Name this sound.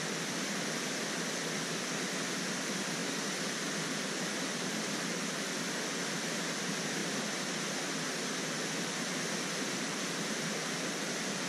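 waterfall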